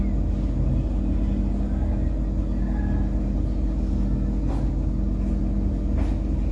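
A steady low background hum, with two faint ticks in the second half.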